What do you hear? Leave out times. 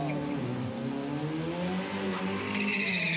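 Drift car engine revving up and down hard while its tyres squeal in a slide.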